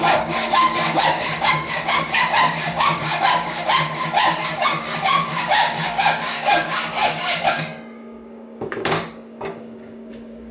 the sound of metal being sawed
soundmap nrw - social ambiences and topographic field recordings
Cologne, Germany, May 2012